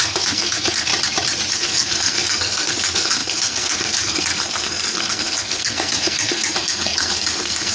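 Butter and powdered sugar being beaten by hand in a stainless steel bowl: a utensil stirring and scraping against the steel in rapid, continuous strokes, breaking off briefly near the end.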